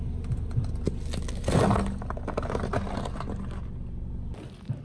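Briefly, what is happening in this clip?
Car tyre slowly rolling over and crushing brittle objects: clusters of crackling snaps and several louder breaking cracks over the low, steady run of the car's engine.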